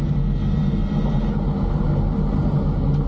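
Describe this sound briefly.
Farmboat's V8 engine running hard with a steady drone while a fire burns at its carburettor.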